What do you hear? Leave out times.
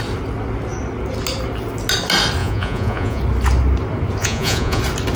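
A metal serving spoon clinking against a glass serving dish and steel plates as curry is scooped and served: a handful of sharp clinks.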